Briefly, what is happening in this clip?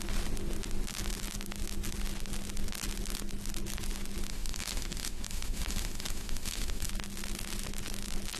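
Vinyl record surface noise under the stylus in a silent stretch of groove between tracks: dense crackle and clicks over a steady low hum.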